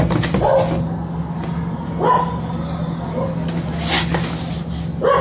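A cardboard product box being handled and turned over, with a few sharp clicks and a rustle about four seconds in. A few short animal calls sound in the background, and a steady low hum runs underneath.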